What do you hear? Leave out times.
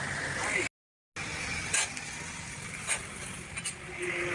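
Irregular sharp metallic knocks and clinks as a steel bar is worked against the top mounting of a tipper body's hydraulic lift ram, over steady traffic noise.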